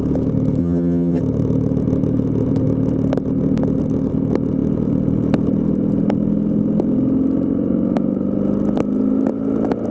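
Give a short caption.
A motor vehicle's engine running steadily as it drives on a wet road.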